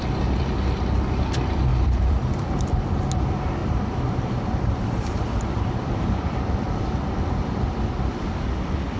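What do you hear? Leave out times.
Steady low rumble of a car driving on a wet road, heard from inside the cabin.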